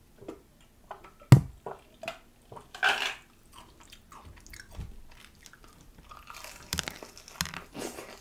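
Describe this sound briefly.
Close-up chewing and biting of crispy fried chicken drumsticks, with crunches and small crackles from the coating, and a few sharp knocks scattered through.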